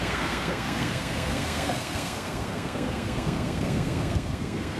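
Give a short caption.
Cars driving through a flooded street in heavy rain, their tyres throwing water with a continuous rushing splash.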